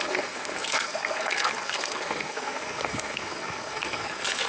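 Small splashes and water lapping at a kayak's side, with a few short, sharp clicks and knocks over a steady hiss.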